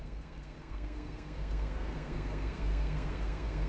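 A low, steady rumble with a faint hiss over it, growing a little louder about a second in.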